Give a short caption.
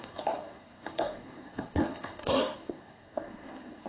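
Needle-nose pliers clicking and scraping on the bent wheel-hex pin of an RC crawler's axle shaft as the stuck pin is worked loose: irregular sharp clicks.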